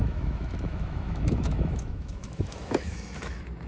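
Low rumble of wind and handling noise on a handheld phone microphone, with a few faint knocks and clicks.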